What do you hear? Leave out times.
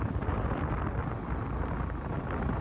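Steady wind rushing over the microphone of a phone riding on a moving motorcycle, mixed with engine and road noise.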